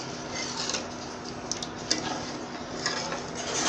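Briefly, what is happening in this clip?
A metal spoon stirring tamarind chutney in a nonstick pan, with light scattered clicks and scrapes as it touches the pan, over a faint steady low hum.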